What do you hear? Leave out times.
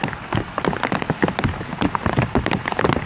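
Rain patters in many sharp taps.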